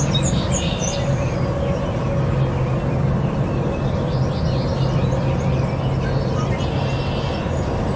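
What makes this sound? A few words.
songbird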